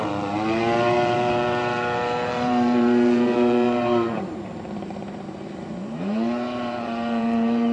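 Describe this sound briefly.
30cc single-cylinder two-stroke gas engine of an MX2 RC aerobatic plane in flight, revving up and down over and over, its pitch rising and falling.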